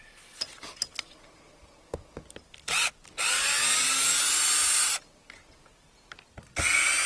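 Black and Decker cordless drill driving screws out of an RV antenna's base mount, in two runs: a long one with a rising whine about halfway in, and a shorter one near the end. A few light clicks come before the first run.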